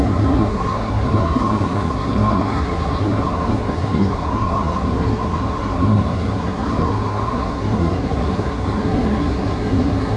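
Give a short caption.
Keikyu 600 series electric train (Mitsubishi GTO-VVVF) running at speed, heard from inside the car: a steady wheel-and-track rumble with a constant high whine, and a few knocks over rail joints early on.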